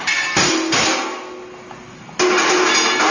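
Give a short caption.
Truck tyre changing machine working on a truck wheel.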